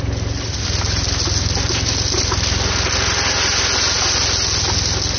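Weidemann compact loader's engine idling with a steady low pulse while gravel pours and rattles out of its tipped bucket; the gravel hiss builds about half a second in and is loudest near the end.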